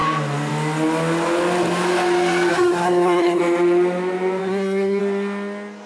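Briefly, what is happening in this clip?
Ford Puma's four-cylinder engine revving hard in a slalom run.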